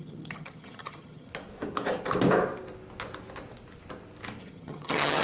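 A cordless drill being fitted onto the shaft of a slant six distributor clamped in a vise: a run of light clicks and rattles from the chuck and metal parts being handled, then a short, loud rush of noise about four and a half seconds in.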